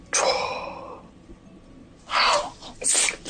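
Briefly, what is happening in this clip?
Close-miked cracking and snapping of cooked king crab leg shell broken apart by hand, with the meat pulled out and chewed, in many sharp clicks and crackles.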